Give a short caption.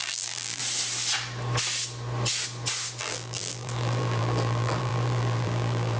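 Compressed air blasting broken glass shards off an iPad's frame.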